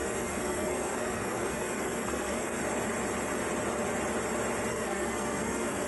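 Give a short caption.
Band sawmill cutting lengthwise through a large timber block, the blade and machine running with a steady loud noise.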